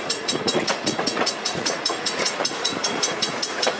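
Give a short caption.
A steam-hauled passenger train's coaches rolling past close by, their wheels clicking steadily over the rail joints.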